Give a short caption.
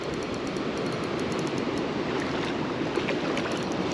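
Steady rushing of creek water flowing.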